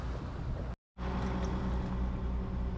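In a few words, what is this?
boat engine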